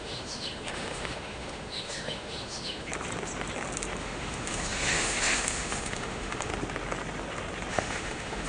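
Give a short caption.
Forest ambience with a steady hiss of water and birds.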